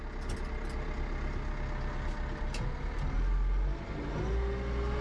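Massey Ferguson 2850M hydrostatic compact tractor's diesel engine running as the tractor is put in gear and pulls away, heard from inside the cab. A low rumble swells briefly just past three seconds, then a steady whine comes in, rising slightly.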